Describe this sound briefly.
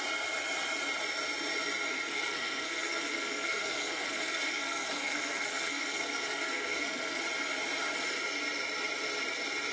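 Handheld craft heat tool blowing hot air to dry wet watercolour paint.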